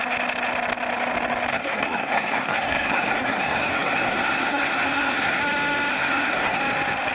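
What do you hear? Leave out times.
Suzuki GSX-R750 inline-four engine at speed, with steady wind rush.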